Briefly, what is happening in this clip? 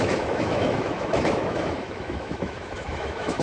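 Passenger train running at speed, heard from inside the coach: a steady rumble and hum, with the clickety-clack of the wheels over rail joints.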